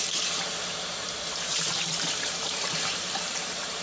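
Kitchen faucet running steadily into the sink while soapy hands are rinsed under the stream, the water splashing off the hands.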